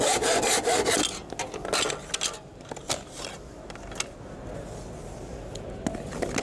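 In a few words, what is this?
hand saw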